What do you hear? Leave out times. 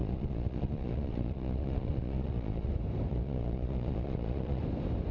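Wind rushing over the microphone of a handlebar-mounted camera on an electric bicycle at racing speed: a steady, heavy low rumble.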